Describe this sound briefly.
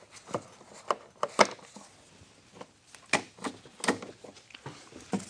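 Irregular metallic clicks and taps of an Allen-key tool being fitted to and worked against the transmission fill plug of a BMW ZF 6HP26 automatic gearbox, with the plug done up too tight to break loose by hand.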